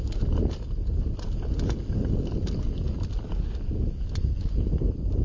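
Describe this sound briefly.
GT Sanction mountain bike descending a dirt forest trail at speed, heard from a chest-mounted camera: a constant low rumble of tyres rolling over packed dirt and stones, with many small knocks and rattles from the bike over the bumps.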